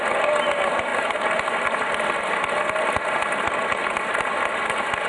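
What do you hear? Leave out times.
Audience applauding steadily.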